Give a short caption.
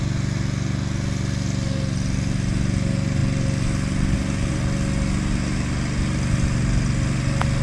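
Bad Boy zero-turn mower engine running at a steady speed as it drives across the lawn towing a sprayer cart.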